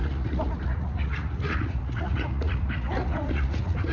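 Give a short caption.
Free-range chickens and ducks foraging: scattered duck quacks and hen calls come and go, over many short clicks and a steady low rumble.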